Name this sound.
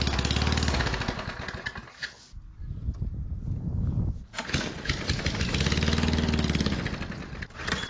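lawnmower engine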